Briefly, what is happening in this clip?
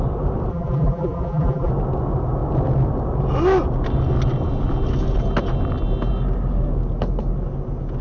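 Steady road and engine rumble of a car driving at highway speed, heard from inside the cabin.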